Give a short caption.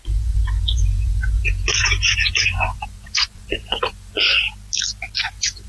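Close-up eating sounds of spicy fried flat rice noodles (kway teow) with fried egg: wet chewing and slurping in short irregular bursts, with a few sharp clicks of forks against the platter.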